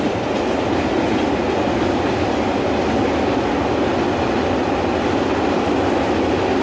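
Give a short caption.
Train crossing a large concrete bridge overhead, a steady heavy noise with no break.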